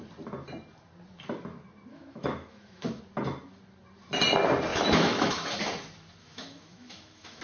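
Gull pecking at a plate of chips, its beak clattering against the china in short sharp knocks. About halfway through comes a louder rush of noise lasting a second or two as the gull flaps down off the worktop.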